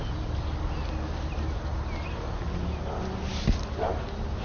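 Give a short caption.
Pickaxe blade striking into hard clay soil.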